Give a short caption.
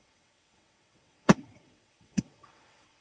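A few sharp clicks of a computer mouse over near silence.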